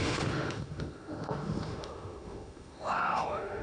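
A woman's quiet, breathy whispered 'wow', with faint handling noise and one sharp click about one and a half seconds in.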